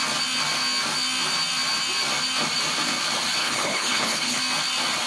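Small electric pencil sharpener running steadily with a green colored pencil pushed into it, shaving the pencil.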